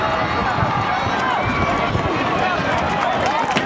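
Stadium crowd of many voices shouting and calling out at once as a football play runs, with one sharp crack near the end.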